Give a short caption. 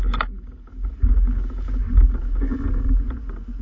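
Off-road bike ridden along a rough woodland trail: rumble of wind on the microphone with clattering and knocks over the bumps, and a steady hum underneath.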